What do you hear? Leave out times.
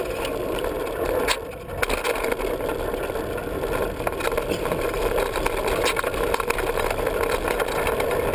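Steady rushing noise of a Diamondback hardtail 29er mountain bike running fast downhill on a dirt trail: tyres on dirt and wind on the camera's microphone.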